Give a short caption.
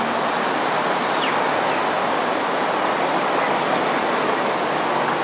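Steady rushing outdoor noise.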